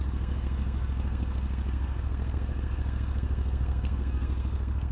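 Six-wheeled Argo amphibious ATV's engine idling steadily, a low, even pulsing.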